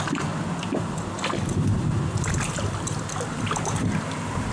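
Spinning reel being wound in, with irregular clicks and small splashes of water as a small fish is brought up to the kayak.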